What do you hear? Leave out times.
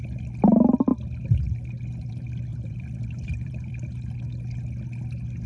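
Underwater sound in a koi pond.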